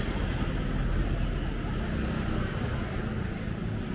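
Street traffic: vehicle engines and tyres running past in a steady low rumble, with one engine's hum coming up about halfway through.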